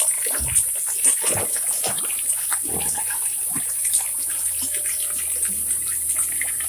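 Water running from a pipe into a pond, splashing steadily, with scattered short calls and splashes from a flock of whistling ducks.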